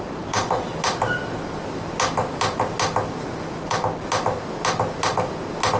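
Plastic keypad buttons on a handheld JDS2023 oscilloscope being pressed repeatedly: a series of sharp clicks, mostly in quick pairs, in irregular groups of two or three presses.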